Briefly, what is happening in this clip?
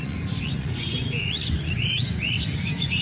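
Tropical forest ambience: many small birds chirping and twittering densely over a low steady rumble.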